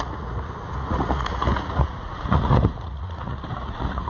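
Jeep Wrangler crawling slowly over rocks, its engine running low under the crunch of tyres on dry leaves and stones. The crunching swells about two and a half seconds in, and a sharp knock comes near the end.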